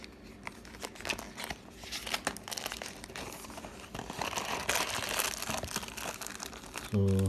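Clear plastic packet and cardboard box crinkling and rustling as the packet is drawn out of the box, in irregular crackles that grow denser about four and a half seconds in.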